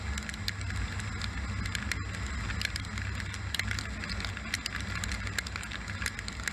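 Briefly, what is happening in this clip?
Kawasaki KLR650's single-cylinder engine running steadily at about 50 mph, under a rush of wind and a constant patter of raindrops ticking on the helmet and camera.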